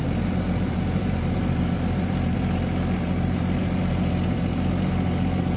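Caterpillar 302.7D CR mini excavator's diesel engine running at a steady speed while its boom lowers a pickup truck bed, a low even drone with no change in pitch.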